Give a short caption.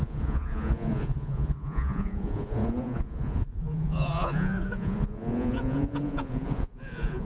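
Ford Mustang 5.0 V8 heard from inside the cabin while driven hard through a cone course: the engine revs rise and fall over and over, and the tires squeal in the turns, a few times through the run.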